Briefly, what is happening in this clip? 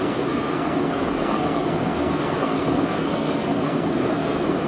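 1974-built Soviet Ezh3 metro train running at speed through an underground tunnel between stations, heard from inside a carriage: a steady, loud noise of wheels on rails and running gear.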